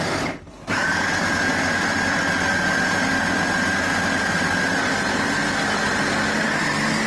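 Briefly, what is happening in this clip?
Electric mini food chopper running as it chops minced beef and onion, with a steady high whine.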